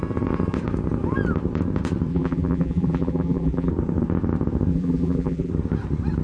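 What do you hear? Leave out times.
Rocket engine noise heard from the ground as the rocket climbs: a steady low rumble with frequent sharp crackles and pops.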